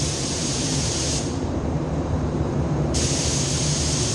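Paint spray gun hissing as it sprays waterborne basecoat at about 22 PSI. The hiss cuts off about one and a half seconds in and starts again about three seconds in, as the trigger is released and pulled again. A steady low hum runs underneath.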